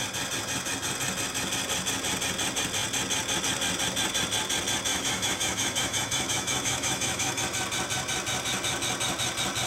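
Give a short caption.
Small electric motors of a dual-axis solar tracker running as it turns its panel.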